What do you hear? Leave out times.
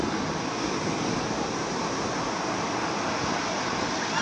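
Ocean surf.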